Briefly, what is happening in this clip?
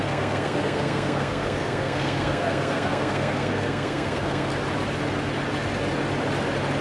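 Fountain jet of water splashing steadily into a pool, an even rushing patter of falling water.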